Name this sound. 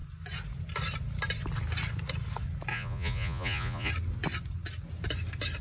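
wok stirring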